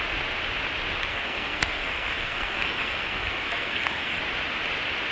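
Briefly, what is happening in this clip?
Steady rain hiss with occasional sharp ticks of drops striking close to the microphone.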